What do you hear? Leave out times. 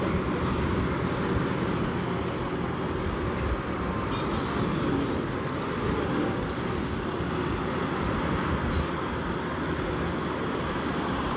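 Motorcycle riding noise at road speed: wind rushing over the microphone and the bike's engine running steadily, with surrounding highway traffic.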